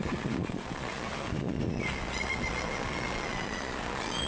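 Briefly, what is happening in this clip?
Outdoor park ambience heard while walking: faint distant voices, with wind gusting on the microphone in several heavy rumbling surges.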